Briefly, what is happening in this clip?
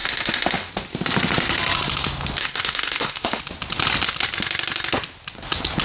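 Paintball markers firing rapid strings of shots.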